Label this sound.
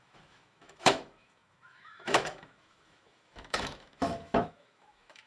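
door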